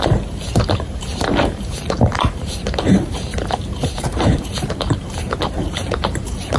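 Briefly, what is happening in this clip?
Border collie chewing something crunchy.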